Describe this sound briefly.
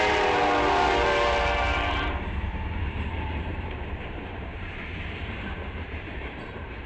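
CSX freight train's diesel locomotive horn.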